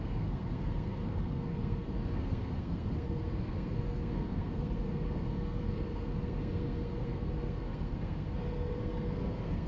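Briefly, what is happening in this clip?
Steady airliner cabin noise in flight: turbofan engine and airflow rumble with a constant mid-pitched hum running through it, as the jet descends on approach.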